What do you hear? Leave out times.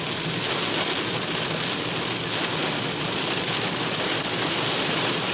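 Heavy rain on a moving car's windscreen and roof, heard from inside the car, with tyres running on the flooded road: a steady, dense hiss.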